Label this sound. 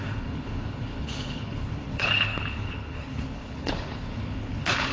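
baseball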